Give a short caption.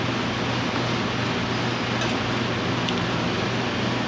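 A pot of canjica (hominy corn) in caramel and milk boiling on the stove: a steady bubbling with a few small scattered pops.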